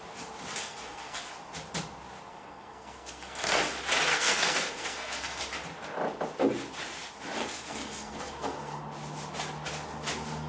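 Scattered knocks and clicks with rustling, including a louder rustle lasting about a second and a half, starting about three and a half seconds in. A steady low hum starts about eight and a half seconds in and keeps going.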